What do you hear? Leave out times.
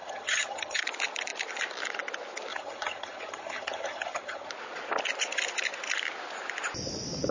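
Footsteps on a dirt mountain trail: irregular crunches, scrapes and crackles underfoot.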